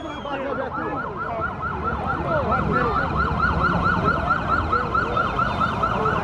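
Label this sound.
police siren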